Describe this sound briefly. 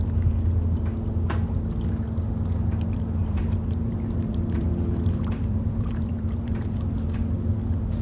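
Steady low drone of Great Lakes freighters' diesel engines and machinery carried across the harbor water, with scattered faint clicks.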